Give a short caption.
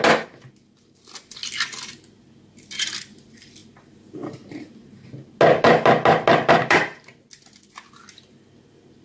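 Two eggs cracked against the rim of a mixing bowl and broken open.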